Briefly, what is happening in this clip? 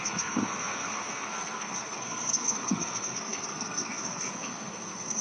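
Outdoor wildlife ambience.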